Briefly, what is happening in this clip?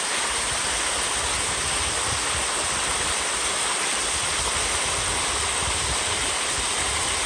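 Steady rushing of a rocky brook cascading over stones and a small waterfall.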